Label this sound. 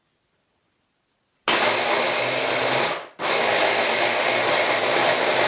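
blender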